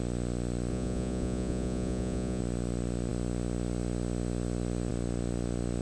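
Steady low electrical hum with many evenly spaced overtones, unchanging in pitch and level: mains hum carried on an old videotape soundtrack.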